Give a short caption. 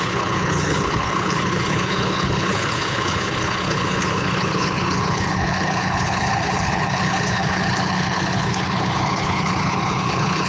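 John Deere 6115 M tractor's diesel engine running steadily while it drives a hydraulic timber-loader crane.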